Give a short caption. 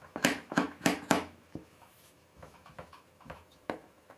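Tailor's shears snipping away the excess fabric along a stitched blouse neckline.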